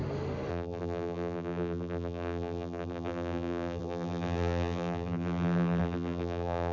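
A motor vehicle engine running, its pitch slowly dipping and rising, with an engine note climbing in pitch near the end.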